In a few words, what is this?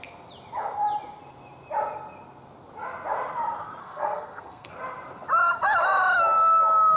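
rooster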